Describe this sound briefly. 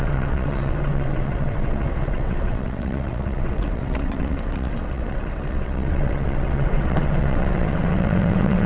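Heavy goods lorry's diesel engine pulling away and accelerating.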